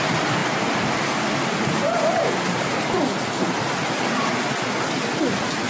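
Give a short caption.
Heavy hurricane rain pouring down, a steady hiss.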